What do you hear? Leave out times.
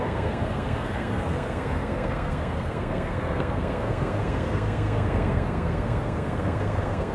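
City street traffic noise: cars running past with a steady road rumble, with indistinct voices of people on the sidewalk mixed in.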